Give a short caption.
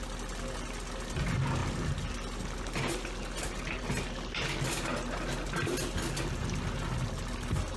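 A plastic ladle stirring thick, simmering chili in a pot.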